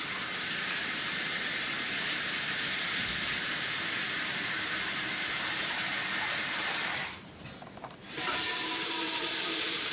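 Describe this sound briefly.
Water running from a mixer tap into a stainless-steel wash basin, a steady rush of water filling the bowl.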